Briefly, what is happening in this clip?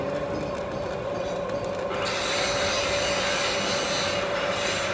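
Steel being worked on a machine tool: a steady metallic whine over a harsh scraping hiss.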